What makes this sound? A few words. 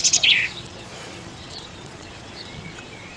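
bird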